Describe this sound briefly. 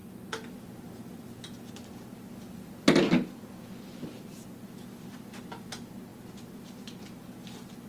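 Plastic pipe parts knocking on a tabletop as they are handled and fitted together.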